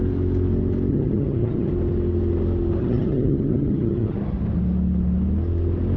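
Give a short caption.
Polaris RZR Turbo side-by-side's engine running while driving a dirt trail, heard from the driver's seat.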